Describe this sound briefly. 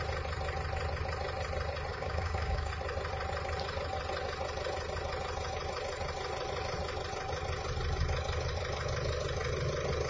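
A steady low hum like an engine running, with a thin steady high-pitched whine above it.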